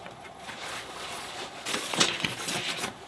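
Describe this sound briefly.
Metal camping gear being handled and set up: an irregular run of sharp clicks, knocks and clinks from metal poles and a cot frame, a few of them with a short metallic ring.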